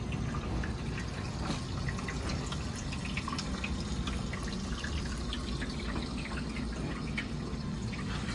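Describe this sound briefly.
Water dripping and trickling, many small drips scattered over a steady low hum.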